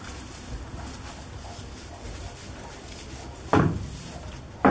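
Two loud wooden knocks about a second apart, over a faint low background, as goats climb and tug at a discarded Christmas tree in a wooden stall.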